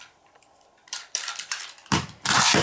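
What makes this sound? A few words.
spinning top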